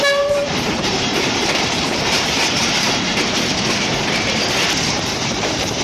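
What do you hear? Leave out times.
Passenger train running on the track, its rumble and wheel clatter heard through an open carriage window.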